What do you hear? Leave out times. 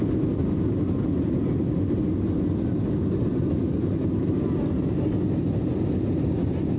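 Steady loud cabin noise of an Airbus A320-family jet airliner in flight: an even, deep rush of jet engines and airflow with a constant low hum, unchanging throughout.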